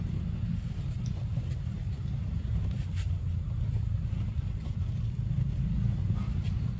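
Wind buffeting the microphone: a steady low rumble, with a few faint short clicks and rustles.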